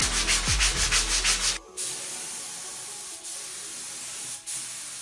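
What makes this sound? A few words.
spray gun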